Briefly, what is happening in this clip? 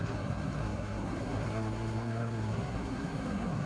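John Deere 4640 tractor's six-cylinder turbocharged diesel running steadily as the tractor is driven slowly.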